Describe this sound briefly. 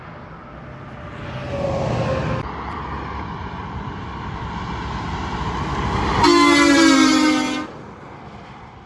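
Passing semi trucks sounding multi-tone air horns over diesel engine and road noise.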